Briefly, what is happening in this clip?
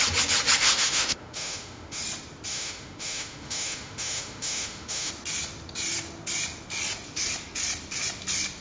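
A metal lamp shade scrubbed by hand with an abrasive sanding pad: fast, steady rubbing strokes.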